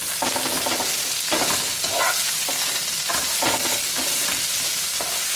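Sliced mushrooms, bell peppers and leek frying in olive oil in a very hot wok, a steady sizzle, while a wooden spoon stirs and scrapes through them in strokes about every half second to a second.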